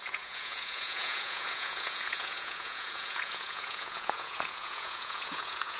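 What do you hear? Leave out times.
Curry-seasoned fish pieces frying in hot cooking oil in a frying pot.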